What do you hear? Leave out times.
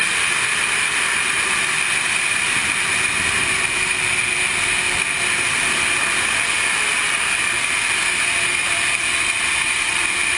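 Sport motorcycle engine running at speed, its pitch rising and falling several times with the throttle and gear changes, under a steady rush of wind over the microphone.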